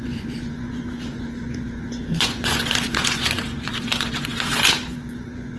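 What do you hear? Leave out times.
Clear plastic zip-top bag crinkling and rustling as a hand rummages in it.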